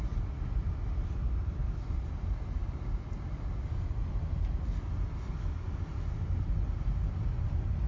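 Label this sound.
car interior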